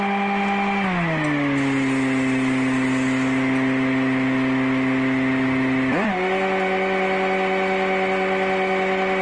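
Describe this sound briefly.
Engine-driven welding machine running.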